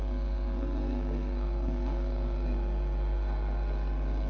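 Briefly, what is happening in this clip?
Steady electrical hum from the audio system: a low drone with a stack of steady tones above it, unchanging throughout. Only a few faint traces of a voice come through in the first part, and the lecturer's speech is otherwise lost under the hum.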